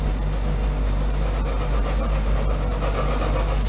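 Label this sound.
pencil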